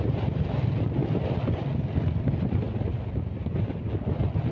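Wind buffeting the microphone on a moving Royal Enfield Bullet motorcycle: a steady low rumble, with the single-cylinder engine running beneath it.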